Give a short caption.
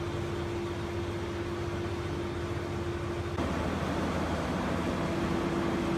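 1985 Toyota pickup's 22R four-cylinder engine idling steadily after a cold start in sub-zero cold.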